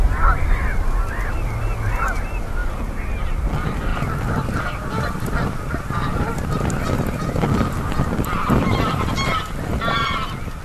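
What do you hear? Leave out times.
Geese honking in repeated short calls, with small crackles from a wood fire underneath.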